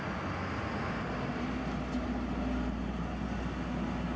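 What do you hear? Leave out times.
Claas Tucano 440 combine harvester driving, its diesel engine running with a steady low hum under the loud rush of the machine.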